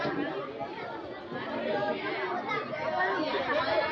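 Many children's voices talking over one another: a crowd's chatter.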